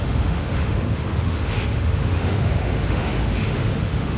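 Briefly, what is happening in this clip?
Railroad cars rolling past with a steady low rumble.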